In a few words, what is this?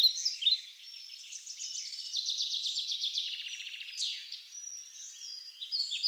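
songbird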